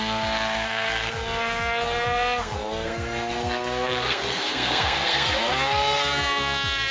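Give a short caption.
DLE 130cc two-stroke twin-cylinder gas engine and propeller of a large-scale Extreme Flight Extra 300 RC plane in flight.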